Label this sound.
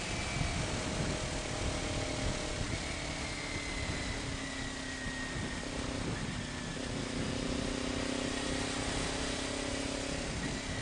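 motorcycle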